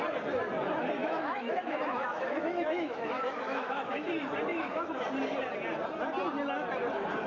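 Crowd chatter: many men talking over one another at once, a dense, steady babble of voices.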